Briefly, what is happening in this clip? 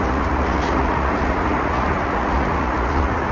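Steady hum of city traffic, swelling slowly.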